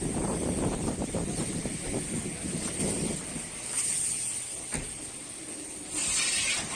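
Men talking over the sounds of a hand car wash in progress, with a short hiss about six seconds in.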